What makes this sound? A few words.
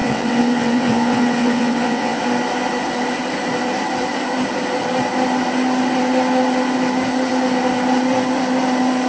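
blender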